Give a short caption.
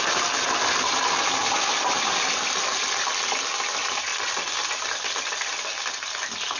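Hot cooking oil in a frying pan sizzling and spattering.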